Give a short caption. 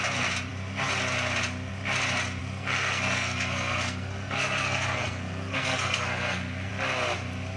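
Bugnot BVE 55 diesel branch chipper running steadily while pine branches are fed in and chipped, with cracking and crunching of wood.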